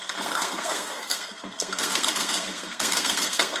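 War-film battle soundtrack: a dense, continuous stretch of rapid gunfire clatter from a night firefight.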